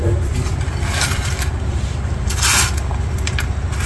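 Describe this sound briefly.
Crushed Flamin' Hot chip crumbs crunching and rustling as an egg-washed egg roll is pressed and rolled in them by hand, in many short, irregular crackles.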